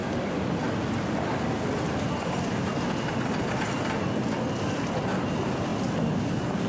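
Steady rumble of a train moving on the tracks of a large station, held at one level throughout.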